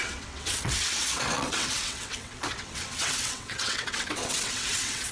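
Hand broom sweeping dryer lint across a tile floor toward a dustpan: faint, short brushing strokes, with a sharp knock about a second in.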